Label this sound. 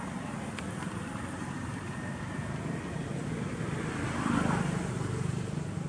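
motor vehicle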